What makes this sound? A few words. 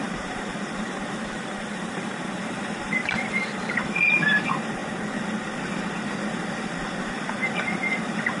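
shortwave radio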